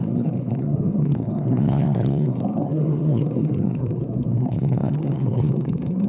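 BMW 135i's turbocharged straight-six running at speed, heard from inside the cabin over road noise, its pitch and loudness briefly rising about one and a half seconds in.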